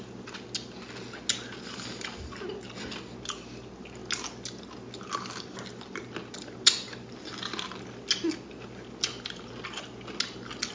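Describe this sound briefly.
Whole dill pickles being bitten and chewed close to the microphone: irregular crisp crunches and wet chewing.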